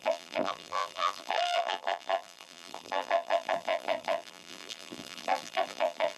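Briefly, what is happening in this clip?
A flock of laying hens clucking, in quick runs of short clucks.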